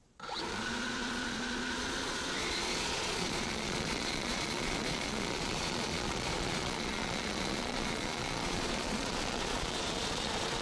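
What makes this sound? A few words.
ducted fan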